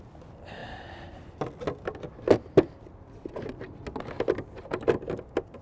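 Hard plastic parts of an AquaTru countertop reverse osmosis purifier knocking and clicking as its white plastic cover is fitted on, with a brief rubbing sound about a second in and two sharper knocks a little later.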